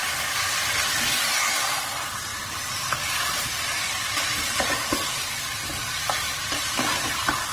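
Goat meat and spice paste sizzling as they brown over high heat in an open pressure-cooker pot. A spatula stirring through the meat scrapes and knocks against the pot now and then.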